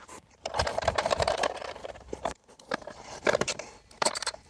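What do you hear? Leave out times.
Hand ratchet clicking in quick runs of strokes, broken by short pauses, with clinks and scrapes of metal tools and hardware. The ratchet is turning a nutsert install bolt to compress nutserts into the sheet metal.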